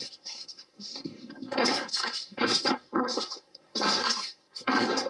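Small plastic bags of diamond-painting drills crinkling as they are picked up and moved by hand, in irregular bursts, the loudest about four seconds in.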